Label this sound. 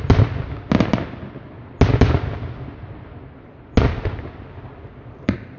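fireworks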